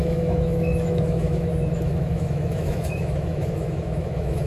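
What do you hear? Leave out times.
Articulated city bus riding, heard from beside the articulation joint: a steady low rumble with a thin, drawn-out squeal that comes and goes. The squeal is the noise fault of the bendy section.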